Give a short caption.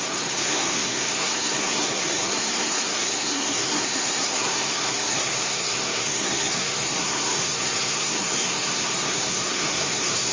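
Halm-Jet envelope printing press running at a steady pace: an even, loud mechanical din with a constant high whine over it.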